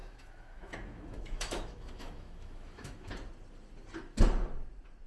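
A hotel room door being handled: a string of clicks and knocks from the latch and handle, then a heavy thud about four and a half seconds in as the door shuts.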